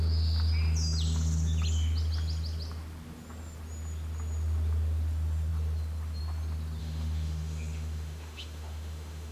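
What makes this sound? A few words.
engine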